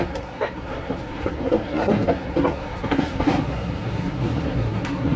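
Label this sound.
train wheels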